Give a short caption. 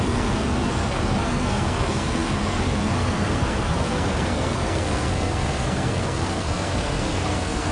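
A loud, steady wall of noise-like din made from dozens of overlapping, sped-up video soundtracks mixed on top of one another, so dense that it sounds almost like static. A few faint held tones drift through it.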